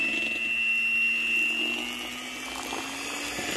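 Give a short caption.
Electric hand mixer running with a steady high whine as its beaters churn through waffle batter in a bowl.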